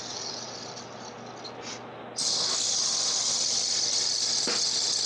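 Fidget spinner whirring on its bearing as a steady high hiss, which jumps suddenly much louder about two and a half seconds in as the spinner is flicked up to speed close to the microphone, with a single light click near the end.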